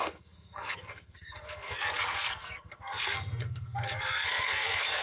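WPL C24 RC crawler truck driving close past the microphone, its tyres and chassis scraping and crunching over dirt, rock and dry leaves in rough bursts, the longest starting about four seconds in.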